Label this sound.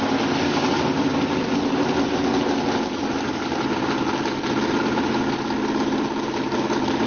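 race car engine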